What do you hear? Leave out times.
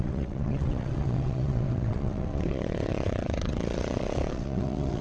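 Sport motorcycle engines running as a group rides along.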